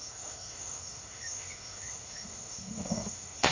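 Crickets chirping steadily in a fast pulsing trill. About three seconds in, a single sharp crack as the Diana Stormrider Gen3 PCP air rifle fires.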